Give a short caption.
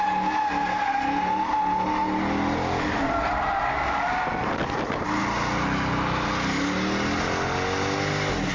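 Dodge Challenger SRT8's V8 engine running hard while its tyres squeal in long, steady slides: four squeals.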